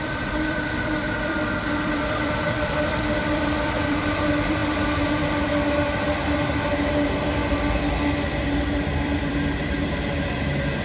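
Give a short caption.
Diesel locomotives hauling a coal train, their engines a steady pitched drone that grows steadily louder as they approach and pass. The pitch drops slightly as the locomotives go by, and the rumble of the hopper wagons follows.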